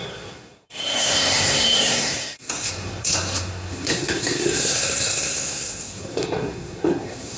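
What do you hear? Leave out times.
Running water, with metal pots and utensils clinking and knocking.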